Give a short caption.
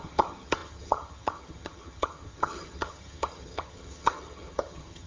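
Close-up ASMR mouth sounds.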